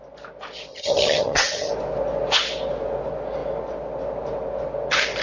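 Bat grip tape and its packaging being handled: a few short crinkling rustles over a steady hum.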